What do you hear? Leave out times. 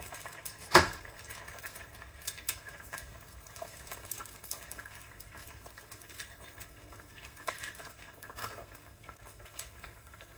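Eggs cracked against the rim of a frying pan, giving several sharp knocks, over the steady sizzle of eggs frying in the hot pan.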